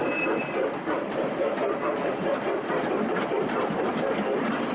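Model train running on an exhibition layout, a steady rumble with a dense run of small clicks from the wheels on the track.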